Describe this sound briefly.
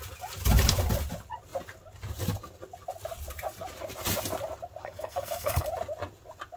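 Guinea pigs, a mother and her newborn pups, rustling and pattering about in wood-shaving and hay bedding.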